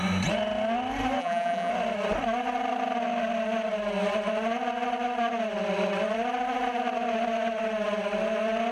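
A 250-size racing quadcopter's electric motors and propellers, heard from its onboard GoPro, start suddenly and whine steadily. The pitch rises and falls as the throttle changes while it lifts off and flies low.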